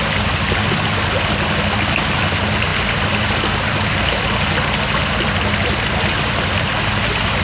Orléans, fontaine Place d'Arc (haut droite)
Fontaine en escalier à Place d'Arc, Orléans (45-France)
(haut droite)